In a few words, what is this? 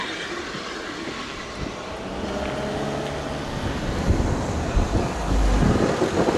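steam train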